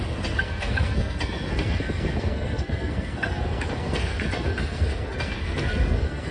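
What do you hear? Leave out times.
Freight cars of a mixed train (gondolas, tank cars, covered hoppers) rolling past close by: a steady rumble of steel wheels with a clickety-clack of wheels over rail joints.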